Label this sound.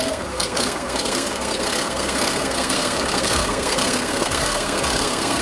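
diesel engine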